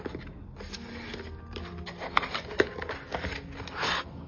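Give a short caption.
Cardboard box of a watercolour paint set being handled and opened: paper scraping and rustling.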